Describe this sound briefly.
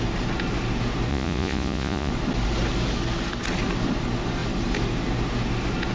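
Car engine idling, heard from inside the cabin as a steady low hum, with a few light clicks and paper rustles as a paper bag and menu flyer are handled.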